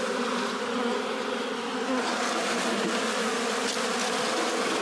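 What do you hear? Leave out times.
Honey bees buzzing at a hive entrance: a steady, many-voiced hum.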